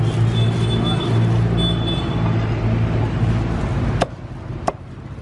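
A vehicle engine running with a steady low hum, which cuts off abruptly about three and a half seconds in. Then come two sharp chops of a cleaver on a wooden chopping block, about two-thirds of a second apart.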